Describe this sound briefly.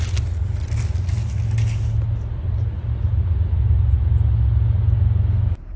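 Wind rumbling on the microphone.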